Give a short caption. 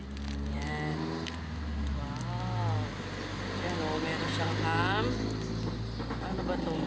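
A motor vehicle engine running close by with a low, steady drone.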